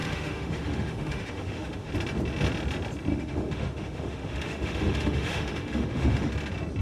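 Open carriages of a narrow-gauge steam train running along the track: a steady rumble and clatter of wheels on rails.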